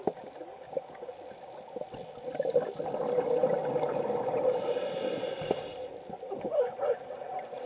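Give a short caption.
Scuba diver breathing underwater through a regulator, heard close on the camera.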